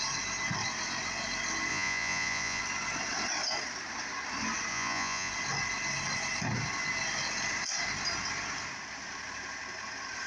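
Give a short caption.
Garbage truck running at the kerb while its lifting arm picks up and empties wheelie bins, with a steady engine and hydraulic noise broken by repeated clunks and knocks.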